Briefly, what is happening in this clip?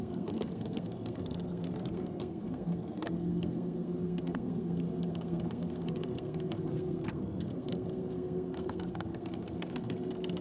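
Screws being driven by hand into the plastic driver door trim panel of a 2013 Honda Fit, giving scattered small clicks and creaks of screwdriver and plastic trim.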